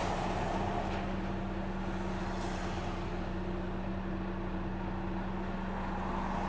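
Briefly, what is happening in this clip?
Volvo B9TL double-decker bus heard from inside the lower deck, its diesel engine running steadily as it drives. Several short hisses of compressed air being released break over the engine noise.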